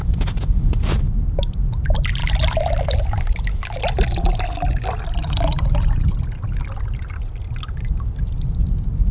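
Orange juice poured into a glass tumbler: a splashing stream that starts about two seconds in and tails off near the end, over a steady low rumble.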